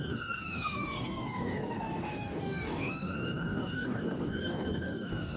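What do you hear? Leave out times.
Ambulance wail siren on a Fiat Ducato ambulance. Each cycle rises quickly, holds.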